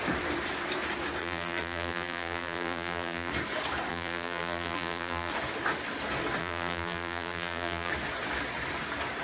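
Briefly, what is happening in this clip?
Steady rain falling on a flooded flagstone yard: an even hiss of spatter with many scattered sharper drip ticks.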